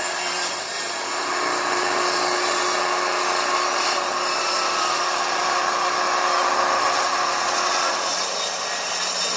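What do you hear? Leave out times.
Electric woodworking power tool running continuously while cutting or machining wood, a steady motor hum under the hiss of the cut.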